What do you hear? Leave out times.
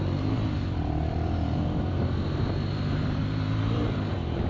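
Motorcycle engine running under way on a highway ride, its pitch rising and dropping several times as the rider accelerates and changes gear.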